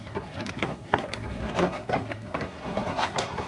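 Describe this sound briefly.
Cardboard box and clear plastic packaging being handled.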